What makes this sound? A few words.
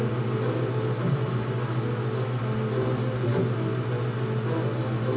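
film projector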